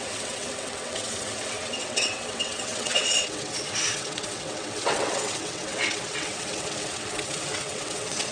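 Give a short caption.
Sparrows and quail sizzling on a hot grill grate, over a steady hum. A few sharp clinks of dishes or utensils come now and then.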